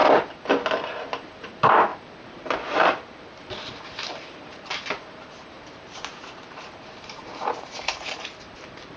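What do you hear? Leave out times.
A small cardboard game box being opened and its contents handled: rustling of card and plastic wrapping with scattered clicks and knocks.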